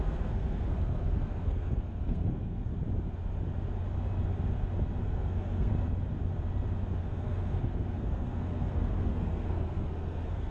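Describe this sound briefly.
4x4 driving on a gravel dirt track: steady low rumble of engine and tyres on loose stones, with wind buffeting the microphone.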